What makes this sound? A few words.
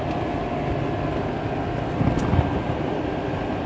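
background rumble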